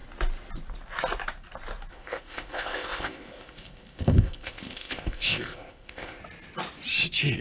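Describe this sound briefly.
Clear plastic shrink wrap being torn and crumpled off a cardboard hobby box of trading cards.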